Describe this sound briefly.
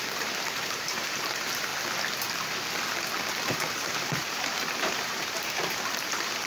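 Steady rain falling, a constant hiss with scattered sharper drips and splashes.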